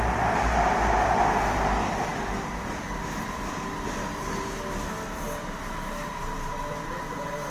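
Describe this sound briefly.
Interior noise of a Kuala Lumpur MRT metro train in motion, heard inside the carriage.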